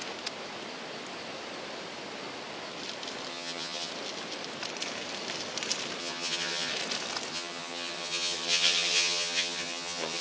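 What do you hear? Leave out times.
Potatoes and omelette frying in oil in a Trangia pan, with a steady sizzle. A metal utensil clinks against the pan now and then, with a few longer bouts of scraping.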